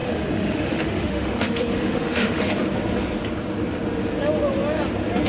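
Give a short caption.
Excavator engine running steadily, heard from inside the cab, as the bucket and thumb tear at and crunch wooden house debris.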